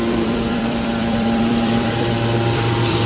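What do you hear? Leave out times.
Scrap aluminium hydraulic baler's power unit running: electric motors driving the hydraulic pumps, a steady hum with several tones.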